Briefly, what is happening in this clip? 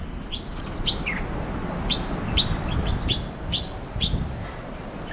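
A small bird chirping again and again.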